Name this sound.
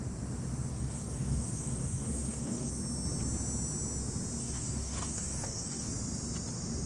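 insect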